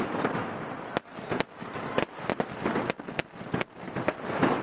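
Firecrackers packed inside the burning Böögg, a snowman effigy atop a bonfire, going off in about a dozen sharp bangs at irregular intervals.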